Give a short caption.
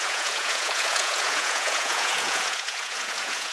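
Steady rushing noise.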